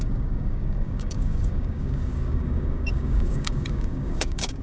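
Lada Priora hatchback driving, heard from inside the cabin: a steady low engine and road rumble, with a few short sharp clicks scattered through it.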